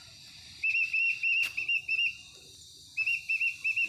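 A shrill whistle sounded as a rapid string of short notes, about four a second, in two runs with a pause of about a second between them. A sharp click comes partway through the first run, over a steady low rumble.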